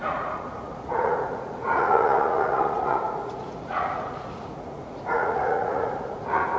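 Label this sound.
coyote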